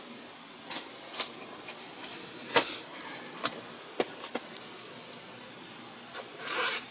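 Small plastic model-kit parts being handled and test-fitted: a string of light, sharp clicks and taps at irregular intervals, with a brief soft rustle near the end.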